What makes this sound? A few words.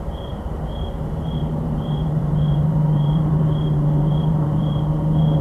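cricket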